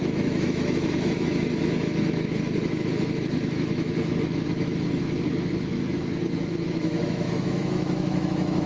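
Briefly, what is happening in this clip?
The 6 hp single-cylinder engine of a 1970 Craftsman mini riding mower runs steadily under load while cutting grass.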